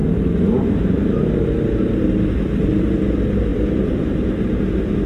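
Sport motorcycle engines idling steadily as the bikes creep forward in a queue.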